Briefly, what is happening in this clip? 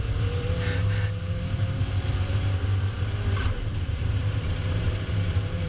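Nissan 200SX heard from inside its cabin while driven at pace around a circuit: a heavy, steady low drone of engine and road noise, with the engine note rising and falling as the revs change.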